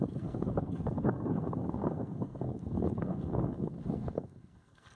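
Wind buffeting the microphone in uneven gusts, dropping away about four seconds in.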